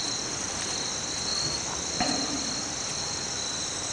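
A chorus of crickets chirring steadily, high-pitched, with one pulsing trill on top of a continuous higher drone. There is a faint short click about two seconds in.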